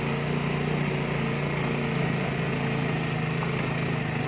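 Motorcycle engine running steadily while riding, a constant hum that holds the same pitch throughout.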